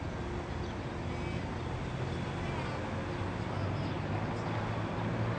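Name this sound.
traffic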